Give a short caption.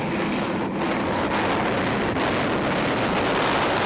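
A departing aircraft's engines.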